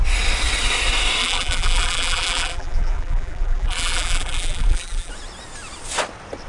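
Air blown by mouth through the valve of an inflatable camping pillow: two long rushing breaths, each about two and a half seconds, with a short pause between. Wind rumbles on the microphone underneath.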